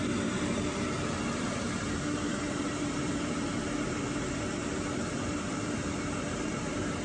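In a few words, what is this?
CNC router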